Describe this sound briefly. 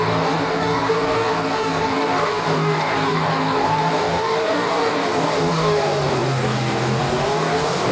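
Pull truck's engine held at high revs under load as it drags the weight sled.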